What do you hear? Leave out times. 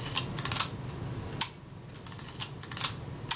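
A string of irregular sharp clicks and light taps from a partly assembled Kodak Retina IIIc camera body being handled and turned over, its small metal parts knocking.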